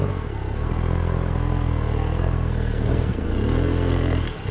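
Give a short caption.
Off-road enduro motorcycle engine revving in rising and falling bursts as it is ridden over a hard enduro trail.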